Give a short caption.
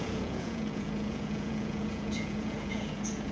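Scania double-deck bus's cooling fan running, a steady drone heard from inside the lower deck over the bus's running noise.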